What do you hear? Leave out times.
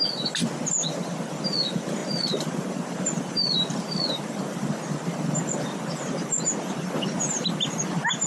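Mallard ducklings peeping in short high chirps from the nest under the brooding hen, scattered throughout, with a few sharp clicks and a low rough rustling noise underneath.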